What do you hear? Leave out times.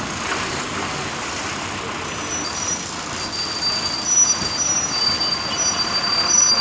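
City buses running and pulling out across a depot yard.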